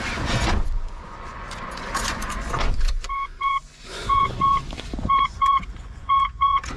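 A Mitsubishi SUV's dashboard warning chime, a double beep repeating about once a second, starting after the ignition key is turned. Before it come a couple of thumps and keys jingling as the driver gets settled and puts the key in.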